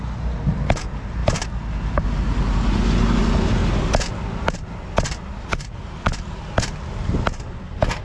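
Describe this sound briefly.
A cleaver chopping grilled meat on a chopping block.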